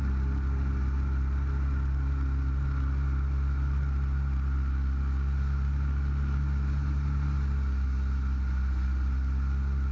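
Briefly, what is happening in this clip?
Jet ski engine running steadily at low speed.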